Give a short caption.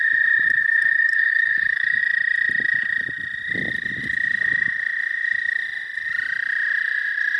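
A chorus of toads trilling.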